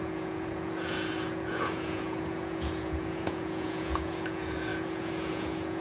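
Soft rustles of hands and clothing brushing together, with a few light taps, over a steady hum.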